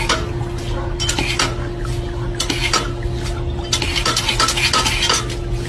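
A dog nosing and pushing at a dish on the ground: irregular hard clinks and clatters of the dish being knocked about, over a steady faint hum.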